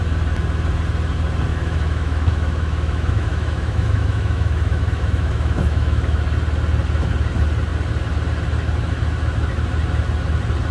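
A 2018 Toyota Sienna's 3.5-litre V6 idling with a steady, even low hum, the engine running while the trailer lights are tested.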